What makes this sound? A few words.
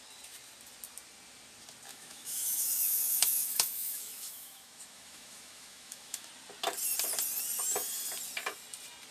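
electric screwdriver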